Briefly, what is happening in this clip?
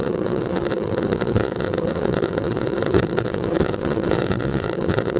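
Steady wind rush and road rumble on the microphone of an action camera moving at racing speed in a bunch of road bicycles, with a few small knocks.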